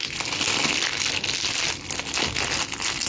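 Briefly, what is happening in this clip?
Clear plastic bag crinkling and rustling as hands work a toy part out of it.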